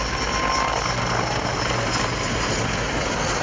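Mil Mi-26 heavy-lift helicopter flying overhead: a steady, dense rotor and engine noise with a faint, regular beat from the blades.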